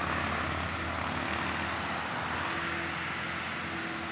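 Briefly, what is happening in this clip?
Road traffic passing close by: cars, vans and decorated diesel trucks drive past.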